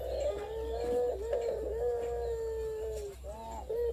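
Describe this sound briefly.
Ringneck dove (puter) cooing.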